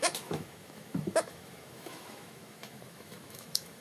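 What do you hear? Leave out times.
Scattered light taps and clicks of a newborn goat kid and a dog moving about on a wooden floor, with a few louder knocks.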